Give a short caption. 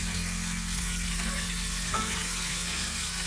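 Diced pork sizzling steadily as it fries in a skillet, stirred and turned with a wooden spatula.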